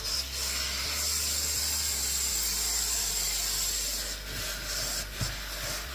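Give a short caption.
Vacuum cleaner running with a steady hiss of suction, its hose nozzle rubbing and scraping over the car's floor carpet.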